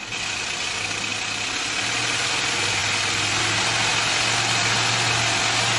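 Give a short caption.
Industrial post-bed sewing machine stitching thick sofa material.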